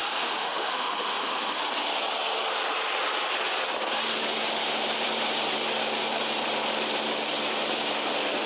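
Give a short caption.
Cessna 152's four-cylinder Lycoming engine and propeller running steadily in flight, heard inside the cabin with heavy airflow noise.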